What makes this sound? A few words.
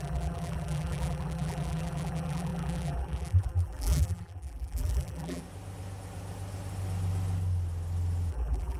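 car engine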